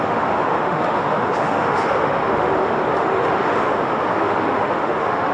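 Steady outdoor background roar, typical of distant traffic, with a few faint high bird chirps in the first half.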